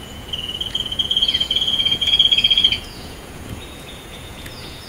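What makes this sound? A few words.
animal call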